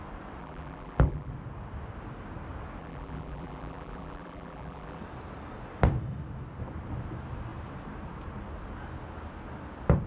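Three distant aerial firework shells bursting, sharp booms about four to five seconds apart, each trailing off in a rolling echo, over a steady low background rumble.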